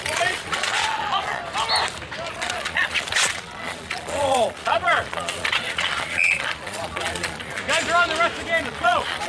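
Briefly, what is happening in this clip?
Outdoor chatter of players and onlookers, with many sharp clicks and knocks of hockey sticks and ball on asphalt.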